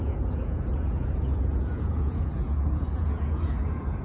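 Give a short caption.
Steady low outdoor rumble with a faint haze over it and a few light ticks scattered through it.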